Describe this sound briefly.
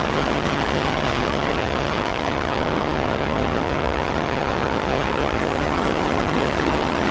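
Whitewater river rapids rushing around a kayak.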